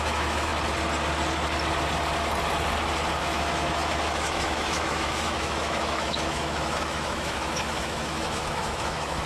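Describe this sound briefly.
John Deere 6150R tractor's six-cylinder diesel engine running steadily under load while pulling a reversible plough through the soil, growing louder as the tractor comes closer.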